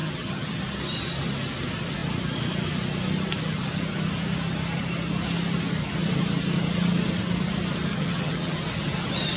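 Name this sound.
engine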